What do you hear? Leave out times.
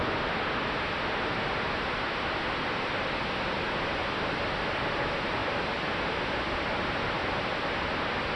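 Loud, steady rushing of the airstream over an onboard camera on an RC warbird in flight, with the faint steady whine of its brushless electric motor and propeller underneath.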